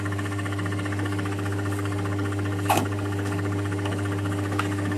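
Capstan lathe's motor and spindle running steadily with a brass bar in the collet: an even mechanical hum with a held tone over it. A sharp metallic clink about halfway through and a lighter tick near the end.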